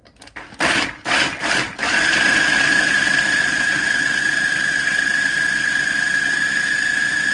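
Electric food processor starting about one and a half seconds in and then running steadily with a high whine, grinding soaked chickpeas with onion, parsley and garlic and no added water. Before it starts there are a few short knocks as the machine is handled.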